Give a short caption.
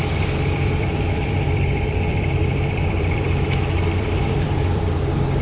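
Fishing boat's engine running steadily, a loud low drone that does not change.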